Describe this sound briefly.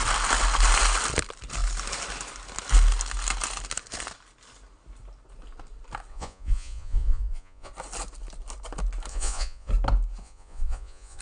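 Plastic wrapping being torn and crinkled.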